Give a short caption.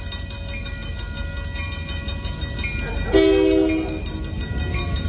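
Griswold mechanical crossing bells ringing continuously.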